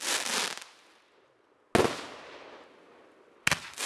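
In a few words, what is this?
fireworks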